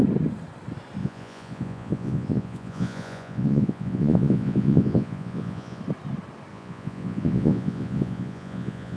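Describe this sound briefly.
Gusty wind buffeting the microphone in irregular low rumbling bursts.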